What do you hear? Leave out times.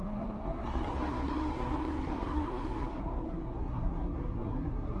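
Hellcat's supercharged 6.2-litre V8, heard from inside the car on track, running at part throttle between two hard full-throttle pulls.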